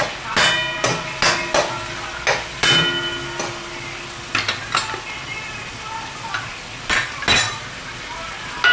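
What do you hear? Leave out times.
Metal ladle scraping and knocking against a metal kadhai as tomatoes and curry leaves are stirred in hot oil, in irregular strikes with a short metallic ring.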